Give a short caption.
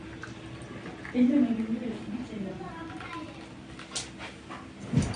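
Turkish coffee being poured from a cezve into small porcelain cups, a soft pouring over a low steady hum, with a couple of sharp clinks of china.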